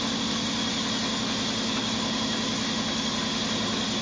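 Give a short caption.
An engine running steadily at a constant pitch, with a low hum and a strong hiss over it.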